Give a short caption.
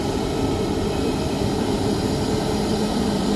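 Airbus A320 jet engines running.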